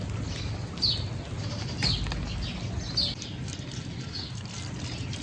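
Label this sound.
water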